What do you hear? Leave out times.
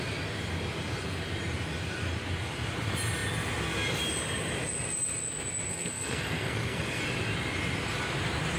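Double-stack container train of loaded well cars rolling past at close range: a steady rumble of wheels on rail.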